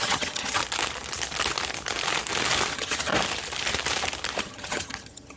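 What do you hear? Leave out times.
Clear plastic bag crinkling and rustling as hands work a plush doll out of it, with a few sharper crackles.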